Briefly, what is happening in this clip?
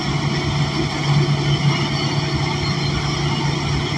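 A Cummins Westport L9N natural-gas engine in an ElDorado National Axess BRT city bus, heard running steadily from inside the passenger cabin as a low drone.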